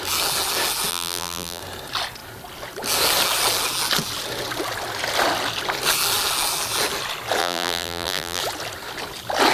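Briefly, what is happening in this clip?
Wind and sea noise on a small outrigger fishing boat.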